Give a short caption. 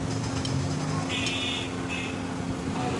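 Steady hum and hiss of a busy parotta stall.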